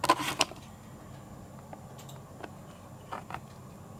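A few sharp clicks close together in the first second, then a handful of faint scattered ticks over a quiet room.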